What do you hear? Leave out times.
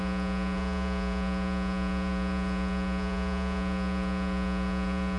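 Steady electrical mains hum with many evenly spaced overtones, unchanging throughout, and a few faint clicks.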